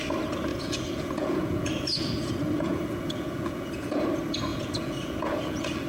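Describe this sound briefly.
Tennis court sounds.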